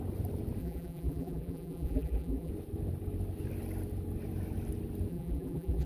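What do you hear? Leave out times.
Boat engine running steadily under way, a low even drone, with wind on the microphone.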